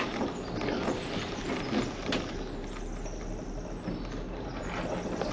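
Irregular clicking and knocking from a moving aerial gondola cabin and its running gear on the haul cable, over a low steady rumble, heard from inside the cabin.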